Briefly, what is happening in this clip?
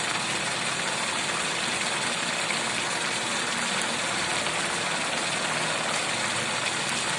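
Banana heart simmering in coconut milk in a wok: a steady bubbling hiss.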